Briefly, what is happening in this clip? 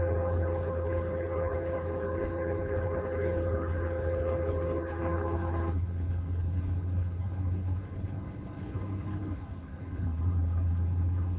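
Heavy diesel truck's engine running steadily, heard from inside the cab.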